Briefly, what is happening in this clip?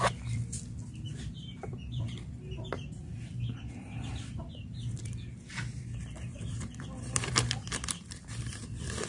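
Scattered rustling, tapping and knocks of soil and plastic polybags being handled while banana seedlings are transplanted. Chickens cluck in the background.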